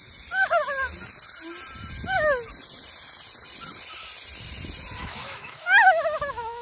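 A person's high-pitched excited yells while riding a zipline: two short cries in the first few seconds, then a longer falling "whoo" near the end, over wind rumbling on the microphone.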